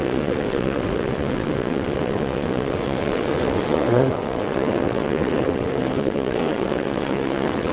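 Small waves of shallow surf washing and fizzing over sand and reef rock, steady throughout, with wind buffeting the microphone and a brief low bump about four seconds in.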